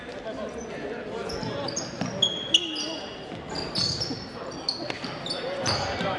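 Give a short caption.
Live basketball game in a gymnasium: a ball bouncing on the hardwood floor, short high sneaker squeaks, and players' and spectators' voices echoing in the hall.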